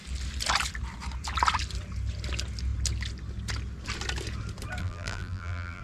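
Bare feet splashing through shallow muddy water and knocking on loose stones, in irregular short splashes and clicks, over a steady low rumble.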